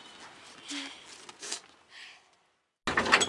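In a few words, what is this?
zipper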